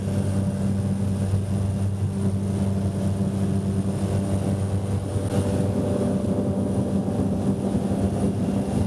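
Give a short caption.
Ski plane's propeller engine running steadily in flight: a constant, even low drone with no change in pitch.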